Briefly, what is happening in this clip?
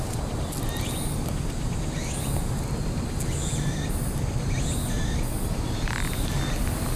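Outdoor ambience.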